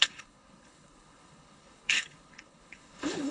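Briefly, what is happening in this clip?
Raw eggs being taken from a carton, tapped and cracked open into a plastic bowl, with shells cracking and small items handled on a metal table. The result is a series of scattered sharp clicks and knocks between short rustling stretches.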